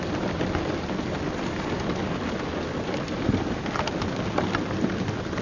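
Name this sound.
rain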